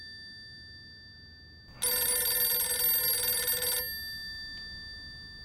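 Telephone bell ringing in its usual on-off pattern. The end of one ring fades away at first, then a new ring starts about one and a half seconds in and lasts about two seconds, and the bell's tones linger as it dies down.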